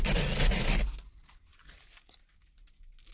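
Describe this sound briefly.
White Velcro (hook-and-loop) strips being peeled off a red Velcro backing.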